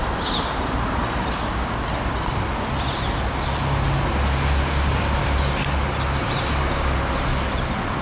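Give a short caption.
Outdoor garden ambience: small birds chirping in short repeated notes over a steady rushing background that slowly grows louder, with a few sharp clicks.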